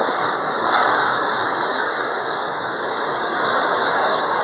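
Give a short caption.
Container freight wagons rolling past at close range: steady wheel-on-rail rolling noise with a strong high-pitched screech of steel wheels on the rails.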